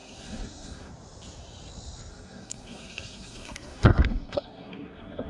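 Steady low noise of river water and wind during a fly cast, broken a little under four seconds in by a short cluster of loud knocks. Soon after, the popper fly sits on the water with rings spreading around it.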